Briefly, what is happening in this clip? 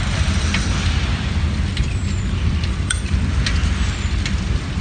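Steady low rumble of a moving bicycle: tyres rolling on a paved path and wind on the microphone, broken by a few sharp clicks.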